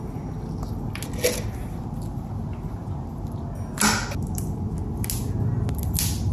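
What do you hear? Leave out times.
Clear glitter slime mixed with jelly cubes being pressed and squeezed by hand: scattered wet clicks and small pops.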